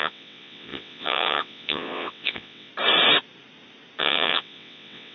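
Young barn owl giving its rasping begging hiss over and over, one short hiss about every second, six in all.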